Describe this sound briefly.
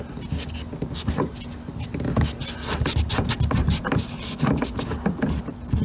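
Hand screwdriver backing a screw out of a car door trim panel: irregular light clicks and scrapes of the tip against the screw head and the plastic around it.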